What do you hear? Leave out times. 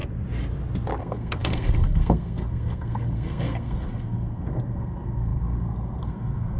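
A boat's motor hums steadily under knocks, scrapes and clicks as a summer flounder is unhooked and laid on a measuring ruler on a boat deck.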